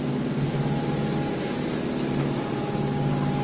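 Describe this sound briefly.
A Vicem 78 motor yacht's engines running under way, a steady low drone heard from inside the pilothouse, with a thin steady whine above it.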